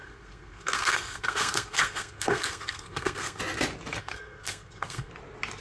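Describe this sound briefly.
Foil wrapper of a Pokémon TCG Brilliant Stars booster pack being crinkled and torn open by hand.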